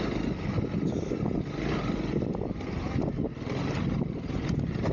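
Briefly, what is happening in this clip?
Honda CRF300L's single-cylinder four-stroke engine running under way, its pitch rising and falling with the throttle over steady riding noise.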